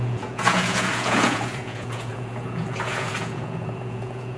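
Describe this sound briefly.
Stainless steel food pans clattering against each other.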